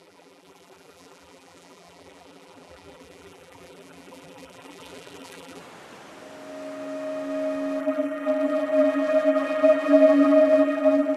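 A soft rushing noise swells slowly out of silence. About six and a half seconds in, a sustained ringing tone with many overtones joins it, pulsing slightly as it grows loud.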